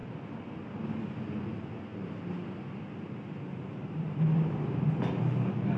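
Hot water poured in a thin steady stream from a gooseneck kettle into a pour-over dripper, heard as a soft even hiss. Near the end there is a bump and then a sharp knock as the kettle is set down on the counter.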